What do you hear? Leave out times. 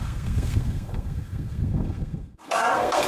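Wind buffeting the microphone in a heavy, uneven low rumble over the wash of sea water.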